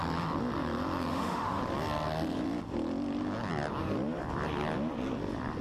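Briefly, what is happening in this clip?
A motocross bike's engine racing, its pitch rising and falling over and over as the rider throttles up and down the track, heard from a helmet camera with wind noise over it.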